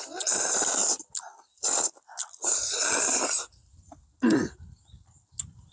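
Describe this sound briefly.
People slurping ramen noodles.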